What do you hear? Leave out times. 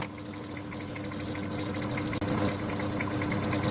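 Metal lathe running with a steady motor hum while turning brass connecting-rod bearing blocks held in a four-jaw chuck. The level shifts a few times.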